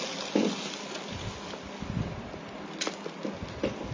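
A clear plastic bag crinkling and rustling as it is handled, with a few sharp clicks.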